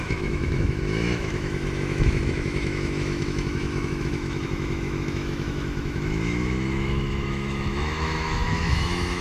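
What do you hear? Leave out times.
Honda Lead scooter engine running as it is ridden around.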